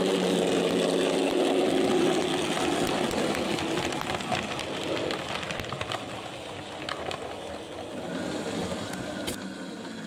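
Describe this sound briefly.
Electric motor of a model railway locomotive whirring as the train runs along the track, with light clicking from the wheels on the rails.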